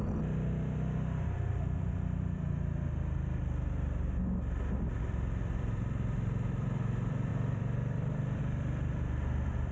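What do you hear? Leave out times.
BMW F900XR's parallel-twin engine running as the motorcycle is ridden.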